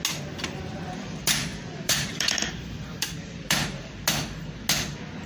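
Hand hammer striking red-hot iron on an anvil: a steady run of sharp metal blows, roughly one every half to two-thirds of a second, with a few lighter taps between them.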